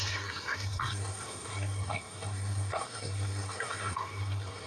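Layered dough sheet deep-frying in hot oil in a kadhai: a steady sizzle with scattered crackling pops.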